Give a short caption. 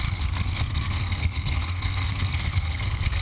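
Motorcycle engine running steadily at cruising speed, heard from a camera mounted on the bike, a constant low engine note under a steady rush of wind noise.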